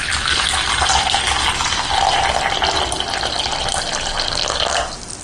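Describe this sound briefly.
Hot water poured in a steady stream into a large glass mixing bowl, filling a water bath.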